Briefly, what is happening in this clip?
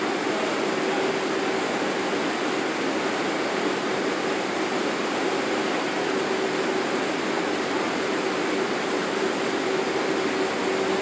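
Subway train standing in the station with its doors open, its onboard equipment giving a steady hum and hiss.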